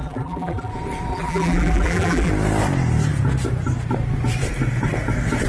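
Street traffic with a motor vehicle passing close by: its engine grows loud about a second in, peaks, and falls in pitch as it goes past, over a steady background of other engines.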